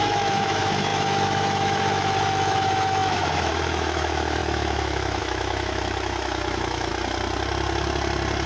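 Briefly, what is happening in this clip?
John Deere 5405 tractor's three-cylinder diesel engine running hard, hitched to a trailer loaded with sugarcane.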